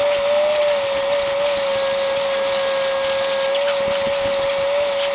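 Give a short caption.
Shop vacuum running steadily, a whine over rushing air, as its hose sucks old headliner insulation and debris off the inside of a car's bare steel roof.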